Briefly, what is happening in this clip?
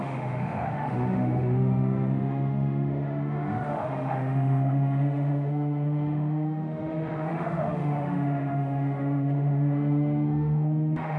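Cars sliding through a track corner with engines held at high revs and tyres squealing.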